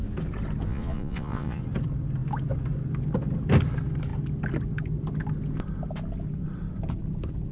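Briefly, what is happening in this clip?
Plastic deck hatch lids on a small fishing boat knocking and clicking as they are opened, shut and latched, a few sharp knocks spread through.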